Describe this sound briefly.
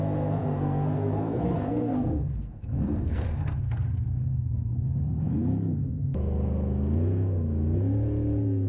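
Formula Offroad buggy's engine heard from inside the cockpit, revving hard and rising and falling in pitch over and over, with a few sudden dips as the throttle comes off and some sharp knocks.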